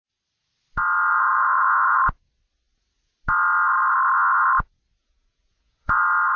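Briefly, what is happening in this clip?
Emergency Alert System header tones.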